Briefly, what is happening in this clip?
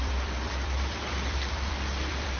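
Sand-separating plant machinery running: a steady low rumble under a broad hiss.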